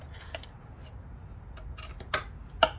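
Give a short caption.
Scissors snipping off the loose end of cotton lace trim glued to a cardboard envelope: two pairs of sharp snips.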